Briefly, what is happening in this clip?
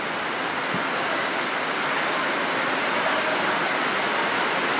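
Steady rushing hiss of hall noise that grows slowly louder.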